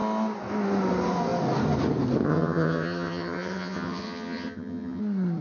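Fiat Punto Super 1600 rally car's naturally aspirated 1.6-litre four-cylinder engine running hard at high revs under acceleration. There is a gear change about two seconds in, where the pitch drops and then climbs again, and the pitch falls away near the end.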